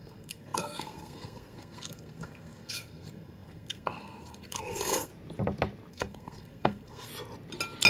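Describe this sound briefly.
Noodles in broth being slurped and chewed, with a few loud slurps between them. A metal fork and spoon clink against the bowl in many short ticks, some ringing briefly.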